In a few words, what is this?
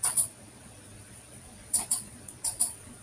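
computer mouse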